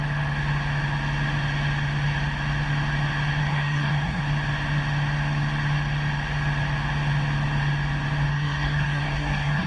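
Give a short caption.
Cessna 172's piston engine and propeller droning steadily in flight, heard from inside the cabin, a constant low hum with a steady rush of air over it.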